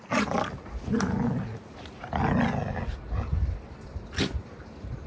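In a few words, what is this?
dog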